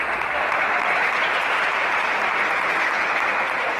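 Applause and crowd noise echoing in an indoor sports hall: a steady dense clatter of clapping with many sharp clicks through it.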